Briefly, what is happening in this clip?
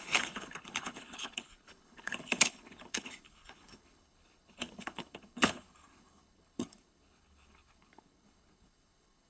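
Cardboard box and clear plastic packaging being handled and opened: crinkling, rustling plastic with scattered sharp clicks and taps.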